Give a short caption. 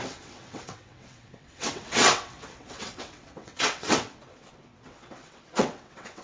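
Cardboard shipping boxes being handled and torn open.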